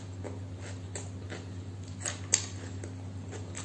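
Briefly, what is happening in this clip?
Close-miked eating: chewing, with irregular wet mouth clicks and smacks, over a steady low hum.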